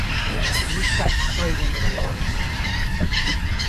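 Birds calling, with many short chattering calls scattered throughout over a steady low rumble.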